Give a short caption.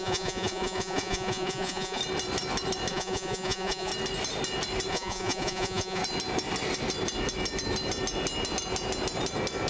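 Freight train of coal hopper cars rolling past close by: a continuous loud rumble and rattle of wheels and cars, with a steady tone running through it.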